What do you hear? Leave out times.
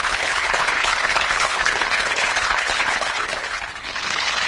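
Studio audience applauding.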